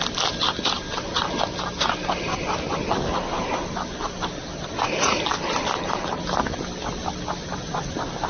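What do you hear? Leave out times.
A pet rabbit chewing a piece of raw red bell pepper held in a hand: faint, quick, steady crunching bites, with a few louder crisp crunches along the way.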